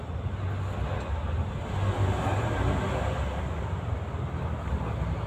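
A steady low vehicle rumble, with faint rustling of car wiring being handled under the dashboard.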